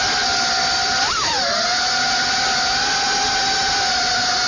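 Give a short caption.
Brushless motors and ducted 3.5-inch propellers of a GEPRC Cinelog 35 FPV cinewhoop drone whining steadily in flight.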